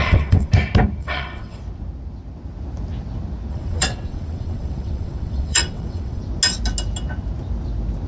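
A hand patting seasoning onto a raw salmon fillet on a wooden cutting board: soft wet slaps about three a second, stopping about a second in. After that a low steady rumble, with three sharp clinks of utensils or dishes spread through the rest.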